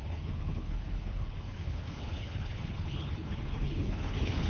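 Steady low engine rumble and road noise heard from a moving auto-rickshaw (tuk-tuk) in busy city traffic, swelling a little near the end.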